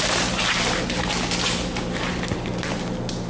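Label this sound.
plastic wrap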